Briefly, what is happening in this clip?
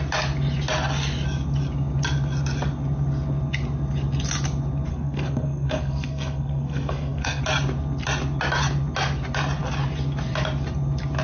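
Scattered sharp clinks and taps of a plate and utensils during a meal of rice and curry, some coming in quick clusters, over a steady low hum.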